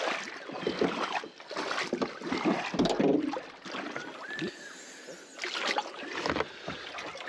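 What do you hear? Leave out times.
Water splashing and sloshing in irregular bursts, with scattered knocks.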